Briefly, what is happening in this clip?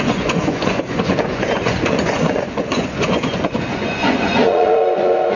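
Durango & Silverton steam locomotive No. 481 pulling out, the running train noisy with wheels clicking over the rail joints as the passenger cars pass.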